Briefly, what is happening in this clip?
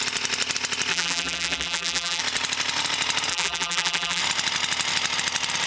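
Vintage ATCO lawnmower's Villiers engine being kick-started.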